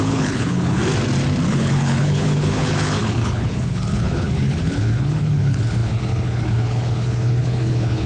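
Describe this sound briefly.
Engines of lifted 4x4 mud trucks running hard at high revs while driving through a mud hole.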